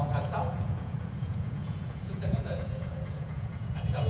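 A man's voice speaking in short phrases, over a steady, heavy low rumble.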